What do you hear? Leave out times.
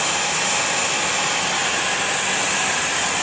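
Jet airliner engines running, a loud steady rush with a faint high whine on top.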